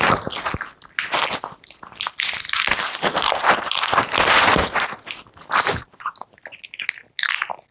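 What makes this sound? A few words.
dog chewing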